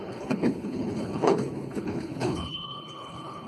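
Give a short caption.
Alsthom NS 74 rubber-tyred metro car standing at a platform, its sliding doors clattering and knocking shut.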